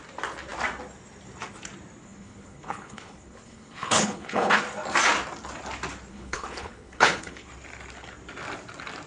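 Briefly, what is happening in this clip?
Footsteps on a floor strewn with broken brick and debris, coming as irregular scattered steps.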